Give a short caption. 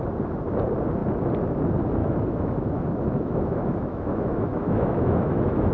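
Steady rumble of wind buffeting the microphone, mixed with mountain bike tyres rolling over a dirt and stony track while riding.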